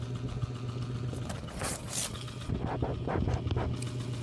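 Handling noise from a phone camera being grabbed and covered: a string of knocks and rubs on the microphone, the loudest about two seconds in, over a steady low hum.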